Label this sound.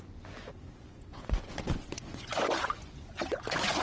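water splash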